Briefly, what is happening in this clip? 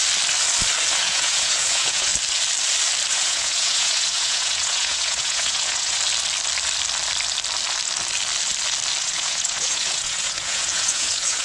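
Garlic frying in hot oil in a pan.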